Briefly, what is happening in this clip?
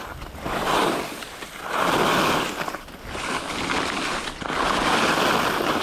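Skis scraping and carving across snow.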